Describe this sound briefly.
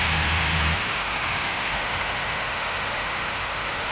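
00-gauge model trains running at full speed round the layout, their wheels and motors making a steady rushing rattle on the track that swells and fades as they pass.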